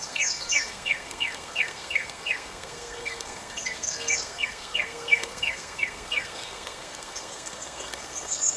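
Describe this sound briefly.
A songbird singing over a steady hiss of light rain.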